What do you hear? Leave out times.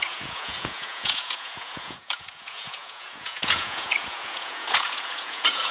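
Badminton rallies.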